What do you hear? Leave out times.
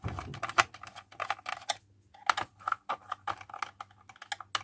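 A screwdriver backing long screws out of the plastic housing of an old Philips hand mixer: dense runs of rapid small clicks and scrapes, broken by a few short pauses.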